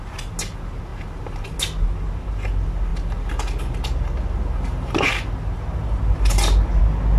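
Trainer soles slapping and scuffing on patio paving slabs during fencing footwork and lunges: a few sharp footfalls, the loudest just after five seconds in, over a low rumble.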